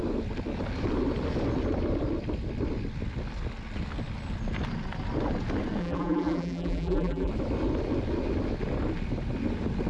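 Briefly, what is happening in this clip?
Mountain bike riding along a dirt forest trail: steady wind noise on the handlebar camera's microphone, with tyre rumble and frequent small knocks and rattles from the bike over the bumps.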